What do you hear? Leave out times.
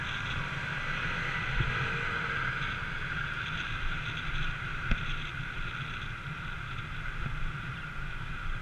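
Steady wind and road noise from riding along a street, with a deep rumble underneath and a few short knocks.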